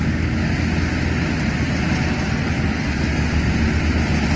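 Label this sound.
forestry mulcher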